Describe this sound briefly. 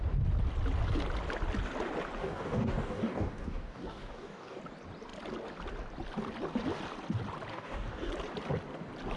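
Small sea waves lapping and splashing against shoreline rocks, with wind buffeting the microphone in irregular low rumbles.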